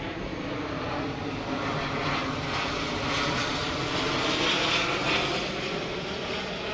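Five-inch FPV freestyle quadcopter's brushless motors (iFlight Xing-E Pro 2306) and propellers whining under throttle as it dives along a building. The pitch wavers with the stick inputs, and the sound grows louder to about four and a half seconds in, then eases.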